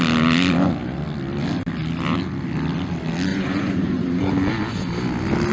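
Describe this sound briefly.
Motocross dirt bike engines revving hard, their pitch rising and falling again and again as the throttle is worked.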